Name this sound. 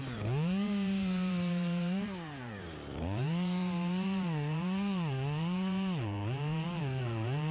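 chainsaw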